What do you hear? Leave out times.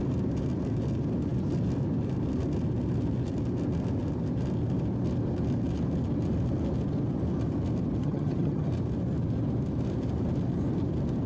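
Airbus A350-900 cabin noise in flight: a steady, even drone of engines and air rushing past the fuselage, strongest in the low range.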